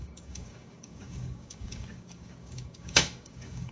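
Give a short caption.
Hands working on a Toshiba BW-3112 kanji typewriter's mechanism.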